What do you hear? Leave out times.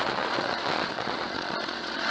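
Quad bike engine running while riding a bumpy dirt trail, the throttle rising and falling.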